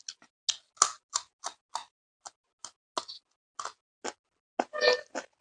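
Close-up eating sounds of a person chewing a mouthful of fish, rice and raw green chili: a quick run of crunchy clicks and wet mouth smacks, about three a second, with a longer, louder crunch about four and a half seconds in.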